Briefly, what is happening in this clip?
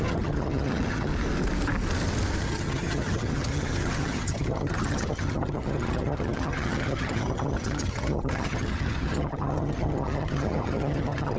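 Mountain bike ridden fast over dry dirt and rocky singletrack: wind buffeting the camera microphone over the rumble of knobby tyres, with frequent rattles and knocks from the bike over rocks and bumps.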